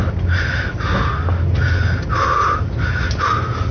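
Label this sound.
breathing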